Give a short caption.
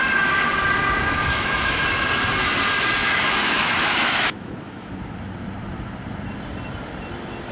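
Ambulance siren sounding as the ambulance drives past, a tone stepping back and forth between two pitches over a steady higher note, with road noise swelling as it comes near.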